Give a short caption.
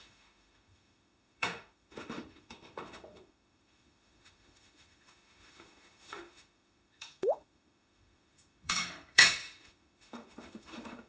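Packaging being handled: plastic bags and paper wrapping rustling and crinkling in short bursts, and stainless faucet parts being lifted and set down.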